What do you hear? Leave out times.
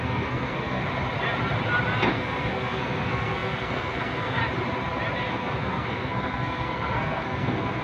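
Heavy diesel forklift engines running steadily while lifting and carrying a large power transformer.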